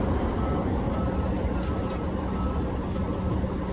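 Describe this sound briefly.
Steady low engine rumble of vehicles and heavy equipment at a street work site.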